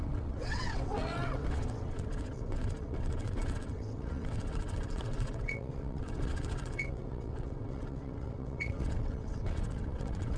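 Steady road and engine rumble inside a car cruising on a freeway. A brief wavering voice-like sound comes about half a second in, and a few short high chirps come later.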